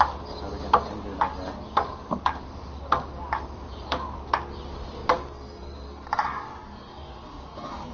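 Table tennis rally: the ball clicking off the paddles and bouncing on the table, about ten sharp clicks in quick alternating succession, stopping a little past halfway when the rally ends.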